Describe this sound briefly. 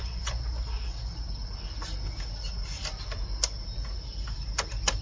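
Thin bamboo strips clicking and knocking now and then as they are woven into a bamboo lattice wall panel, over steady outdoor background noise with a constant high-pitched drone and a few faint bird calls.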